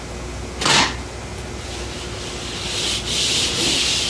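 A single sharp knock about a second in, then a soft scraping rub near the end: a warm wooden blank being set against a wall and rubbed on it to draw heat out of the freshly pressed heat transfer vinyl.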